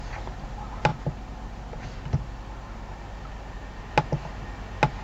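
A handful of sharp, isolated computer mouse clicks, about five, a second or so apart, over a faint steady hum.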